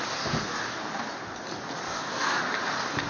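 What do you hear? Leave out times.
Ice hockey play: skate blades scraping across the ice and a few sharp clacks of sticks and puck, over a steady rushing hiss.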